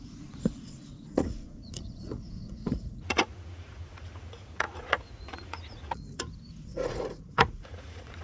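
Scattered clinks and knocks of metal camp cookware, a mug and a pot, being handled and set down on a wooden table, with a short rustling burst a little past six and a half seconds in.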